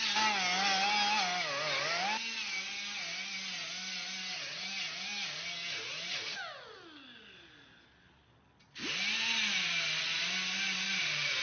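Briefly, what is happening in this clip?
Pneumatic die grinder working a metal bicycle fender. Its whine wavers in pitch as the wheel is pressed on and eased off the metal, over a hiss of air.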